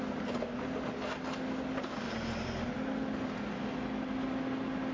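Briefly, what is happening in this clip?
Hidromek backhoe loader's diesel engine running steadily under load while its bucket digs a trench, with scattered scraping and cracking of soil and broken asphalt.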